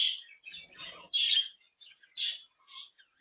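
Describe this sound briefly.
Budgerigars chirping and chattering in short, high bursts.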